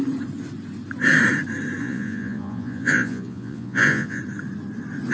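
Laboured human breathing, with four louder gasping breaths at uneven intervals over a steady background noise.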